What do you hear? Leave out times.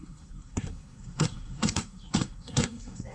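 Metal cooking pot, ladle and lid clanking: a run of sharp knocks as the ladle strikes the pot and the lid is handled and set on.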